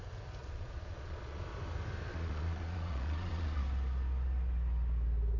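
A motor vehicle driving, its low rumble growing steadily louder and then cutting off abruptly near the end.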